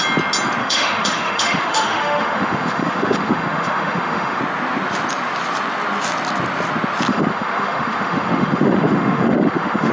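Light-rail grade-crossing warning bell ringing in rapid, evenly spaced dings, stopping about one and a half seconds in. After that, a steady outdoor rumble of traffic and wind, growing louder and more uneven near the end.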